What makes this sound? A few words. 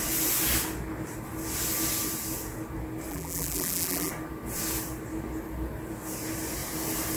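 paintbrush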